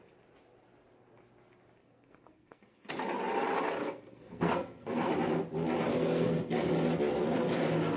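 A cafeteria chair, red plastic seat on metal legs, pushed and dragged across a hard floor. From about three seconds in its legs give a loud, buzzing scrape that breaks off briefly a few times.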